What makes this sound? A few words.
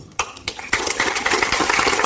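applause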